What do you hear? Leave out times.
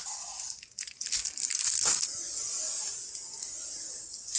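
Clear protective plastic film being peeled off a TV screen: a crackling, tearing rasp that comes in several pulls.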